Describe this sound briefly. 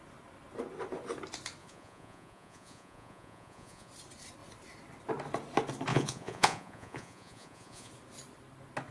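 Hard plastic parts of a toy sushi machine clicking and knocking as white rollers and mould pieces are fitted onto its pegs. The clicks come in four clusters, the last one the longest.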